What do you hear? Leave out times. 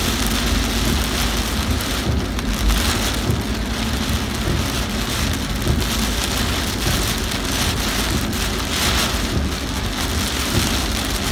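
Heavy rain pelting a car's windshield and body, heard from inside the car: a steady, dense patter that keeps up throughout.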